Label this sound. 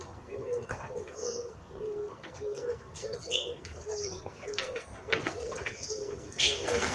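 dove; bathing bird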